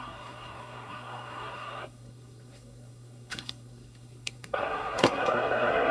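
PNI 8001 CB radio's speaker on receive, playing a signal generator's steady 1 kHz test tone over a low hum during a receive-sensitivity check. The tone cuts off about two seconds in, a few clicks follow, and near the end a louder rush of FM receiver hiss comes up.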